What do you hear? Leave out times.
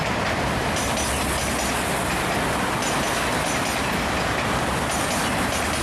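CRH380CL sixteen-car high-speed electric multiple unit rolling past slowly as it pulls out of the station: a steady, loud rumble with irregular wheel clicks over the track.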